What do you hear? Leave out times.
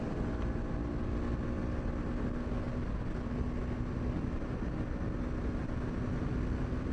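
Bajaj Pulsar NS200's single-cylinder engine pulling at highway speed, with heavy wind rush on the helmet microphone through the open visor. The engine note holds steady.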